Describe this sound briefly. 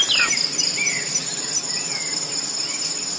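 A steady high-pitched chorus of crickets chirring.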